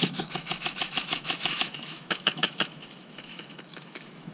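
Airsoft electric rifle firing: a rapid burst of sharp clicks for about two seconds, then a few single shots, then fainter scattered clicks.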